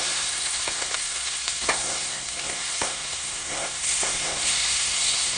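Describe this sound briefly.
Cheese-stuffed beef burger patties sizzling on a hot griddle plate as they are turned with two metal spatulas. A handful of sharp clicks and scrapes come from the spatulas on the plate.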